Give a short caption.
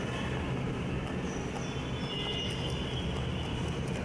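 A steady low rumble throughout, with faint scattered crisp clicks of a rabbit nibbling and crunching dry pellets.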